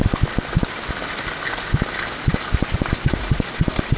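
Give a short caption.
Hoofbeats of a harness horse pulling a sulky on a dirt track, heard close up from the driver's seat.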